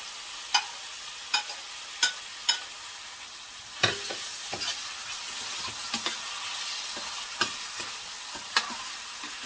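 Chopped tomatoes and onion sizzling as they fry in hot olive oil in a metal frying pan. They are being stirred, with about eight sharp, irregular knocks against the pan.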